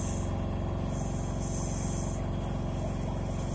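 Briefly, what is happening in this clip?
LG FV309N front-loading washing machine running mid-wash with water and laundry in the drum: a steady low hum.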